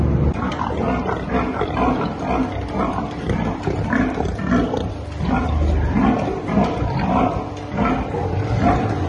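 Pigs in a barn squealing and grunting, a run of short overlapping calls, several a second. A steady low hum stops under half a second in.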